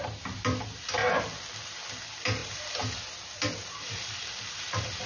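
Shallots and chilli-galangal-lemongrass curry paste sizzling in a nonstick frying pan, fried in a little water instead of oil, as a metal spoon stirs them with irregular scrapes and clacks against the pan.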